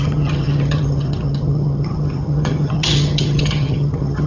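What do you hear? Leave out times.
Pliers clicking and scraping on copper wires as the wires are twisted together and worked into place: scattered small metal clicks, a couple of them louder, over a steady low hum.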